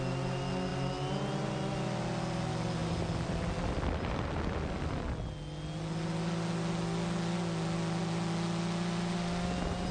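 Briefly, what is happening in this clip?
A drone's motors and propellers, heard from its onboard camera: a steady pitched hum with wind rushing past.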